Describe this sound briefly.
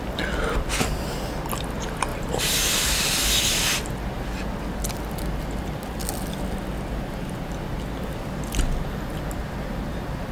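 Close-miked chewing and biting of grilled mochi with its scorched crust: sticky, wet mouth sounds and many small clicks and crackles.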